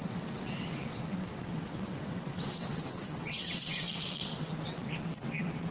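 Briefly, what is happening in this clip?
Birds calling in a regular repeating cycle.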